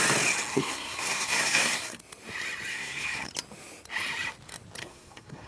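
Fishing reel ratcheting in several rasping bursts of about a second each, with short gaps between, as a hooked tripletail is played at the surface.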